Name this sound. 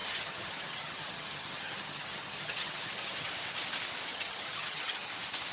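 insect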